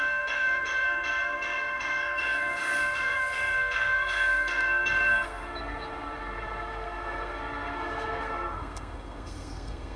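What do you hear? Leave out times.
A GE C44-9W diesel locomotive sounding its multi-chime air horn in long blasts as a freight train approaches.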